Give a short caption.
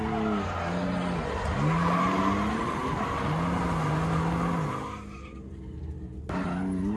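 Mitsubishi 3000GT drift car heard from inside the cabin while drifting: the engine revs rise and fall again and again.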